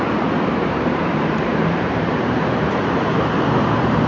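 Steady road traffic noise, a continuous even rush of passing vehicles.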